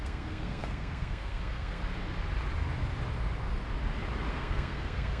Ascolto il tuo cuore, città. I listen to your heart, city. Several chapters **SCROLL DOWN FOR ALL RECORDINGS** - Another morning far walk AR with break in the time of COVID19 Soundwalk
"Another morning far walk AR with break in the time of COVID19" Soundwalk
Chapter LXIX of Ascolto il tuo cuore, città. I listen to your heart, city
Thursday May 7th 2020. Walk to a borderline far destination: round trip. The two audio files are joined in a single file separated by a silence of 7 seconds.
first path: beginning at 7:40 a.m. end at 8:08 a.m., duration 28’14”
second path: beginning at 10:05 a.m. end al 10:41 a.m., duration 35’51”
Total duration of audio file: 01:04:13
As binaural recording is suggested headphones listening.
Both paths are associated with synchronized GPS track recorded in the (kmz, kml, gpx) files downloadable here:
first path:
second path:
Torino, Piemonte, Italia, 7 May